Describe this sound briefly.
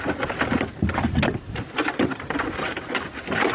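Irregular clicks, knocks and rustling of a plastic trim panel being handled and hooked into place in a car's trunk area.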